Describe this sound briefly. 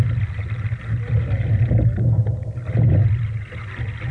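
Sculling shell under way.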